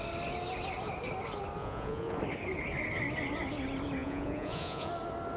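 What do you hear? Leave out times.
Biz electric go-kart's motor whining, its pitch dipping and climbing again and again with speed. The tyres squeal through the corners, in long stretches with short breaks.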